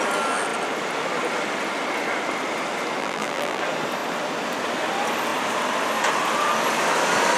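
City street traffic at an intersection: cars and vans running past in a steady hum of engines and tyres. One vehicle passing close grows louder near the end, and there is a single sharp click about two thirds of the way in.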